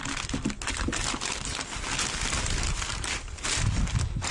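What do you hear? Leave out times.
Newspaper rustling and crinkling as sheets are folded and wrapped around sweet potatoes, with many sharp crackles of the paper.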